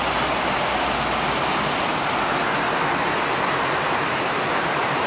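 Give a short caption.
Steady rushing of a shallow rocky creek running over small cascades.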